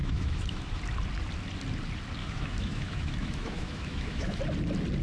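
Wind rumbling on the microphone by open lake water, with light water sounds and a few faint ticks.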